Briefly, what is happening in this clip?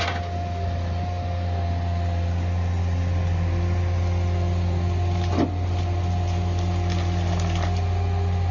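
Heavy machinery running steadily, a garbage truck and a skid steer loader with a deep engine drone and a hydraulic whine, as bulk green-waste branches are pushed into the truck's rear hopper. Several sharp cracks of branches snapping and breaking.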